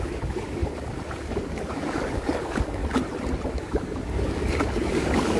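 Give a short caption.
Wind rumbling on the microphone over choppy seawater lapping.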